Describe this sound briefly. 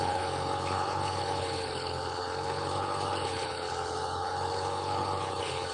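Backpack brush cutter engine running at high revs with a circular cutting blade, cutting through grass and weeds.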